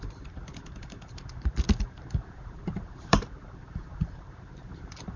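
Keystrokes on a computer keyboard: a few scattered taps, one louder tap about midway, then a quick run of keystrokes near the end.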